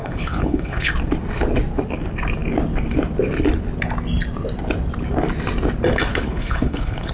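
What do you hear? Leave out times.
A person eating instant fried noodles with bitter gourd: close chewing with many small irregular crunches and clicks, over a low steady hum.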